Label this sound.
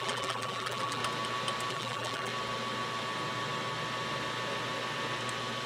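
metal lathe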